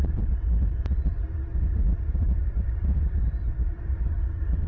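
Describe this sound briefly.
Loud, steady low rumble of outdoor background noise on the nest camera's microphone.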